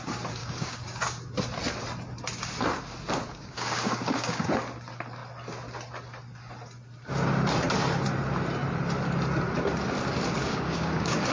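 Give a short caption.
Cardboard boxes being torn open, folded and flattened by hand, with crackling paper and plastic packaging and frequent knocks of cardboard on cardboard, over a steady low hum.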